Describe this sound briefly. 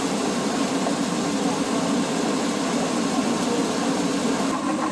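A machine running steadily, a low hum under a constant hiss.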